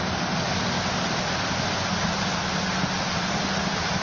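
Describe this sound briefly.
Buckingham Fountain's jets spraying and falling into its basins and pool: a steady rushing splash of water.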